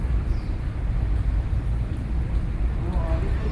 Taipei Botanical Garden - Hot and humid afternoon
Hot and humid afternoon, Foreign caregivers and people coming and going, Sony PCM D50 + Soundman OKM II
Zhongzheng District, Taipei City, Taiwan, 13 September 2013, ~17:00